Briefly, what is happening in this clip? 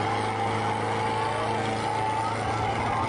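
Tractor diesel engines running hard and steady under heavy load, with a crowd shouting.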